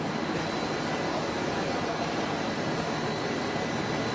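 Cast film extrusion line running: a steady machinery noise with a faint high whine held at one pitch.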